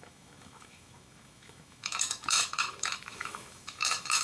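A dog eating from its bowl: a few clusters of crisp crunching chews starting about two seconds in.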